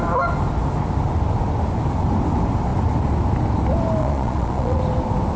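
A bird calling: a brief call just after the start, then low, steady cooing notes from about three and a half seconds in, over a steady background hiss.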